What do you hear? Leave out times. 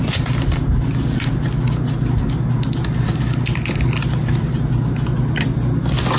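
Trading cards and their packaging being handled.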